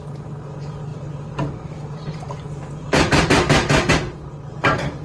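A wooden spatula rapped quickly against the rim of a stainless steel stockpot, about seven sharp knocks in about a second, then a single knock a moment later.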